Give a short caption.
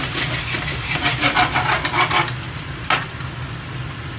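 Long wooden chopsticks stirring bean sprouts and pork in a frying pan, a quick run of scraping and clattering strokes.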